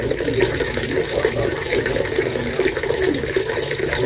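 Small garden fountain running, a steady sound of splashing water.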